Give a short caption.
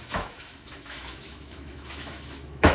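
Irregular sharp plastic clicks, knocks and rattles of a Bugaboo Turtle One by Nuna infant car seat and its parts being handled and fitted together.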